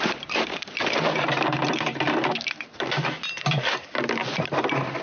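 Close, irregular crunching and rustling of crusted snow and hunting gear being handled.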